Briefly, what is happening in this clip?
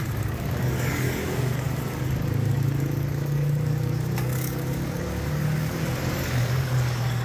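Mitsubishi Mirage's small three-cylinder engine idling with a steady low hum.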